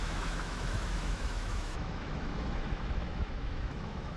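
Wind buffeting a camera microphone mounted on the outside of a slowly moving car, over a steady low rumble of the car and its tyres on the road. The higher hiss thins out abruptly about two seconds in.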